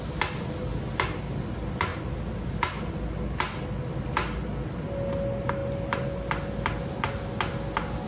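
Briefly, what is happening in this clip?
Knife slicing button mushrooms on a plastic cutting board, each stroke ending in a sharp tap on the board.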